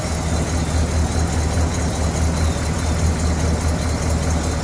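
The 1968 Imperial Crown's 440 cubic-inch V8 idling steadily with an even low rumble.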